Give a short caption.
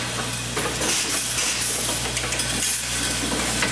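Automated dial-table assembly machine running: pneumatic cylinders hiss with air and many quick clicks and clacks come from the indexing table and pick-and-place tooling, over a steady low hum.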